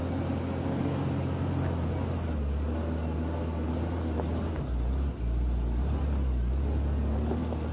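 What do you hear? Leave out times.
Vehicle engine running steadily under load as it climbs a steep, rough dirt track, heard from inside the cab. The drone's pitch wavers slightly up and down.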